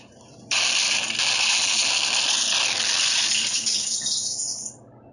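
A loud, steady rushing hiss starts suddenly under a second in, lasts about four seconds, and dies away just before the end.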